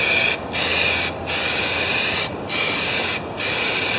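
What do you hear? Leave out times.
Aerosol spray paint can spraying: first a run of short, rapid puffs.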